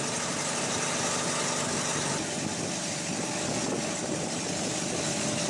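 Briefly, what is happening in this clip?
Boat engine running steadily under way, with water rushing along the wooden hull.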